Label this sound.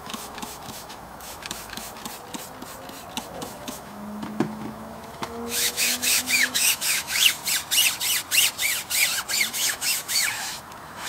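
wash mitt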